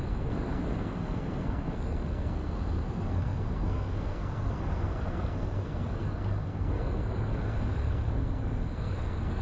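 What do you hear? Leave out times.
Steady city street noise heard from a moving bicycle: a continuous low rumble of traffic and wind with no distinct events.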